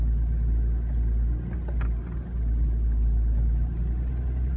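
Inside a BMW car driving slowly over a bumpy grass track: a steady low engine and road rumble, with a few light knocks or rattles about two seconds in.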